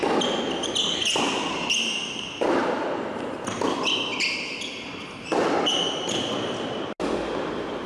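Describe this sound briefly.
Tennis rally in an indoor hall: repeated racquet strikes and ball bounces on a hard court, each echoing in the hall.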